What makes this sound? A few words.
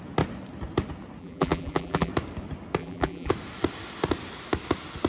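fireworks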